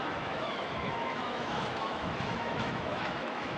Part Third Floor, Belfast, UK - Arthur Square
Recording of an individual gospel preacher while skateboarders, pedestrians, and a flautist. The public setting resembles some of the pre-covid conditions of what I remember, an intertwined community of sounds.